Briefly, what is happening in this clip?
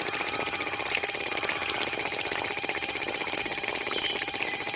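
Small battery-powered DC motor of a miniature model concrete pump running with a steady whine, pushing wet concrete through a hose.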